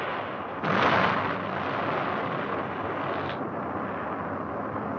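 Atlas rocket exploding: a sudden loud blast about a second in, with a steady rumble of burning before and after it.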